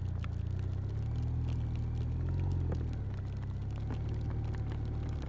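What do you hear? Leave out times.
BMW touring motorcycle engine running at low speed.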